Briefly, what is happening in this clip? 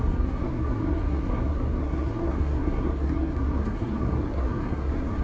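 A vehicle engine running steadily at an even speed: a constant low drone with a steady hum over it.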